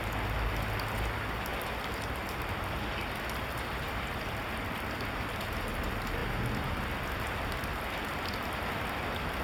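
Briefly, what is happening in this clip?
A steady, even hiss of background noise, like rain on a roof.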